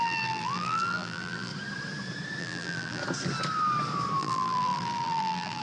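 Emergency vehicle siren on a slow wail: the pitch climbs over about two seconds, falls away over about three, and starts climbing again near the end.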